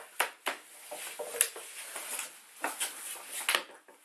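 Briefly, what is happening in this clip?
Irregular knocks and clatter of hand tools and wooden parts being handled.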